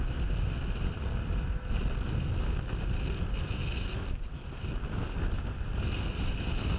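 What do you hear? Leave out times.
Heavy wind rush on a helmet-mounted camera's microphone at road speed, over the steady running of a Kawasaki Ninja 500R's parallel-twin engine.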